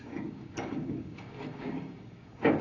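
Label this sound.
tailgate latch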